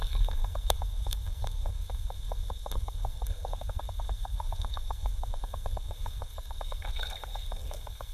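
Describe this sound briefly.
Underwater sound beside a fish-release hose in a river.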